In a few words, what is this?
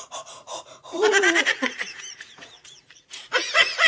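laughter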